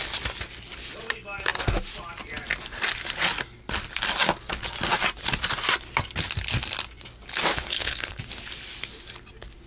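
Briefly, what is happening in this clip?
Foil wrappers of 2018 Topps Stadium Club baseball card packs being torn open and crinkled by hand: irregular crackling rustles that come and go, with quieter gaps between packs.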